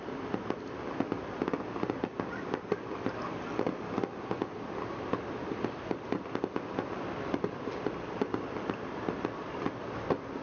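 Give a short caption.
Aerial fireworks going off at a distance in a dense, continuous barrage of pops and bangs that run together, with most of the sound's weight low.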